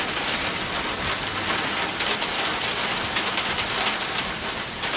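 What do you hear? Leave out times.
Steady rain falling through a thunderstorm.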